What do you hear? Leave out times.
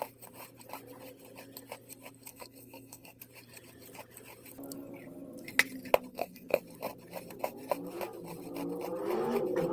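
Close-miked biting and chewing of wet chalk coated in green chalk paste: sharp wet crunches and mouth clicks throughout.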